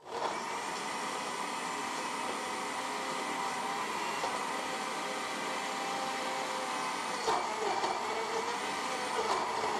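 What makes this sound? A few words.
blender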